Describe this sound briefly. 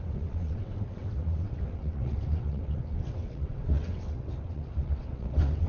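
Tram heard from inside the car as it rolls along its rails.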